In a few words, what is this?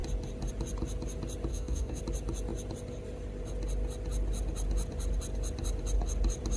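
colored pencil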